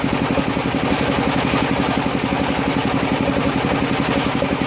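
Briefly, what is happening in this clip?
Engine driving an assembled circular saw rig, running steadily with a rapid, even pulse.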